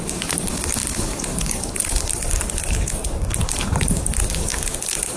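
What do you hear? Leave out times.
Wood campfire crackling, with many irregular sharp pops.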